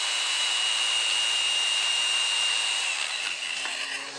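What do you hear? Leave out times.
Power tools cutting steel square tubing: an angle grinder with a cut-off wheel.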